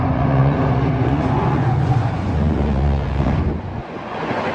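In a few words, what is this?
diesel train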